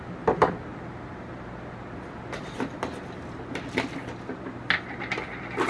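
Jar of rainbow peppercorns being opened and handled: a couple of sharp clicks from the lid about half a second in, then irregular clicks and rattles, more and more of them, as the peppercorns shift inside the tipped jar.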